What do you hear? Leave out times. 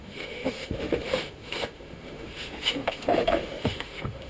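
Scraping and scuffing of gear and clothing against rock as a caver squeezes through a narrow rock passage, with scattered knocks and clicks throughout.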